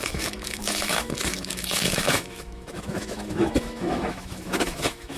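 Cardboard shipping box and its paper packing being torn open and crumpled by hand: a string of irregular rustles and rips, the loudest about two seconds in.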